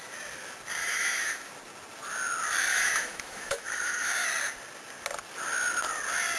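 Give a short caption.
Crows cawing over and over, several calls overlapping at times.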